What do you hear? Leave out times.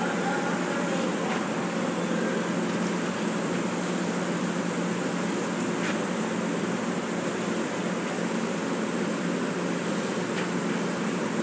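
Industrial cooker-mixer running as its agitator stirs a batch of ground taco meat: a steady machine hum with a thin, constant high whine above it.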